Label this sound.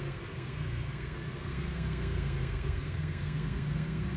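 rumble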